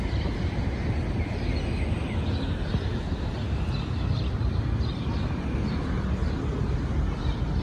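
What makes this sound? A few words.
traffic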